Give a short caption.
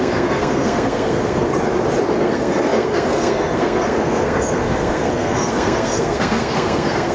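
Steady rumble of a Moscow Metro 81-775/776/777 "Moskva-2020" train running at speed, heard from inside the car: wheels on rails with a dense low roar that holds an even level throughout.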